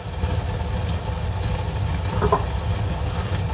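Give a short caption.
Curry sauce cooking on the stove: a faint, steady sizzle over a low hum.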